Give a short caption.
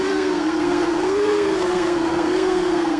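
Mini quadcopter's brushless motors and propellers (Sunnysky 2207 2100kv on 4S) whining in flight, heard from the onboard camera.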